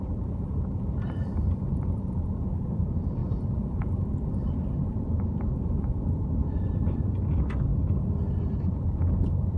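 Car driving slowly on a narrow winding paved road, heard from inside the cabin as a steady low road and tyre rumble. A single sharp knock sounds near the end.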